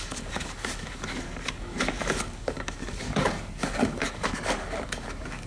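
A plastic infant car seat and a car seat belt being handled, with a few soft knocks and rustles as the shoulder belt is routed behind the seat's back into its belt guides.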